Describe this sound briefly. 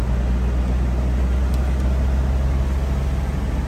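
Cab noise of a 1995 Land Rover Discovery with a swapped-in 200Tdi turbo-diesel on the move.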